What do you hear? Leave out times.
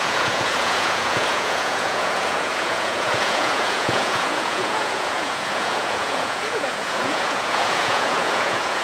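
Water splashing and sloshing as a polar bear swims and pushes a floating blue plastic drum around its pool, over a steady rush of water. A few short knocks come in the later part.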